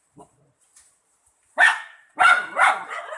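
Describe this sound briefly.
Dog barking in short bursts.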